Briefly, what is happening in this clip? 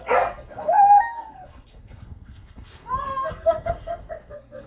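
Huskies vocalizing while they play-fight: short yips and whines.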